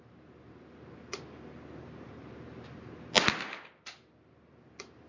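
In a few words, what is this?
rifle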